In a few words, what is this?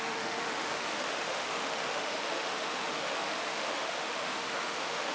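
pouring water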